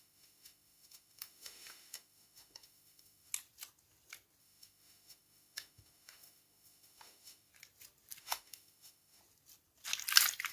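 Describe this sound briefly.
Pink slime pressed and kneaded by hand against a glass tray.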